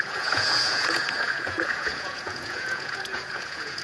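Swimming-pool water lapping and splashing close to the camera, a steady wash of small splashes, a little louder in the first couple of seconds.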